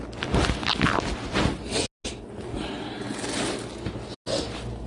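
Handling noise from a phone held against a zip hoodie while the person moves: clothing rustling with a few knocks about half a second in. The sound cuts out completely twice for a moment.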